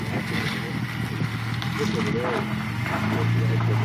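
Jeep Wrangler Rubicon's engine running at low revs as it crawls up onto a boulder, its low steady note growing louder about three seconds in as throttle is fed in.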